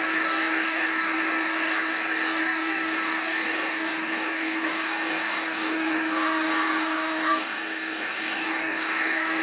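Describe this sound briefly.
Router mounted in a router table running steadily with a constant tone, milling finger-joint slots into a wooden board.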